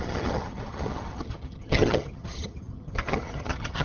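A cardboard box being cut open with a knife and its flaps pulled apart: a scratchy slitting through the packing tape, a sharp rip about two seconds in, then cardboard rustling and clicking as the flaps are handled.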